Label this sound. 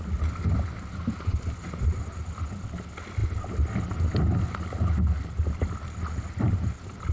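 water splashing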